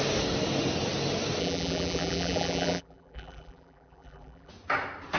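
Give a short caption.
A TV test-card tone.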